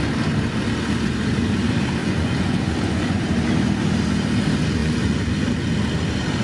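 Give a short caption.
Diesel engines of single-drum road roller compactors running steadily as the rollers drive over loose gravel road base.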